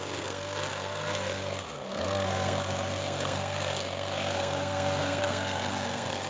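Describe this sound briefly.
Backpack petrol brush cutter running at high revs, its spinning nylon trimmer line cutting thick lalang grass.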